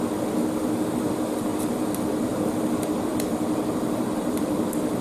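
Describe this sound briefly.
TIG welding arc from a Parweld XDI 201 inverter welder, a steady hiss with a constant hum underneath and a scattered few faint ticks.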